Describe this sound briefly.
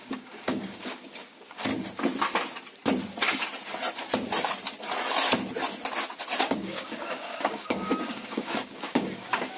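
Sledgehammer blows on a plastered brick wall, knocking out bricks.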